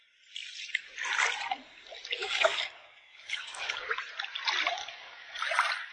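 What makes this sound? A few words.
water splashing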